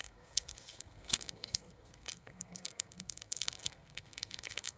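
A sweet wrapper being torn open and crinkled by hand: an irregular run of sharp crackles and small rips.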